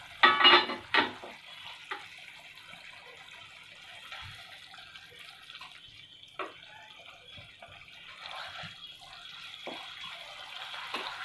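Tomato-and-spice masala sizzling and bubbling in a non-stick kadai on a gas flame, with scattered scrapes and taps from a spatula stirring it; the sizzle grows a little louder near the end. A few sharp clatters about half a second in.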